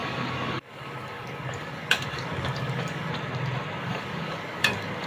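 Egg omelette frying in plenty of hot oil in a kadai, a steady sizzle that breaks off briefly about a second in. Two sharp metal clicks, about two seconds in and again near the end, as the wire-mesh skimmer knocks against the pan.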